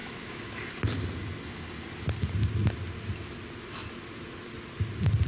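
Steady low hum from the room's sound system, with three sharp clicks spread through it. A voice starts up low near the end.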